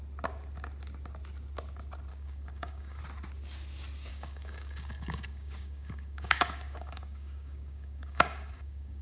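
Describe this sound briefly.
Handling of a plastic toy case and paper card over a glass dish.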